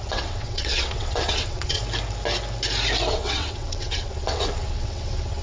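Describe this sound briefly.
Sliced shallots sizzling in hot oil in a wok, with a metal spatula scraping and clinking against the pan again and again as they are stirred. The shallots are frying into bawang goreng and starting to brown.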